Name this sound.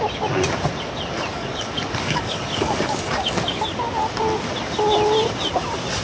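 animal calls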